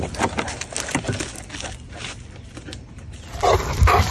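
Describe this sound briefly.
Cane Corso panting heavily close to the microphone, a soft rhythmic huffing of breaths.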